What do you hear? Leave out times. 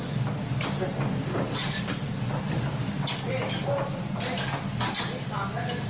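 Metal ladles and spatulas scraping and clanking in steel woks as egg fried rice is stir-fried over gas burners, in many quick strikes, with the rice sizzling. A steady low hum runs underneath.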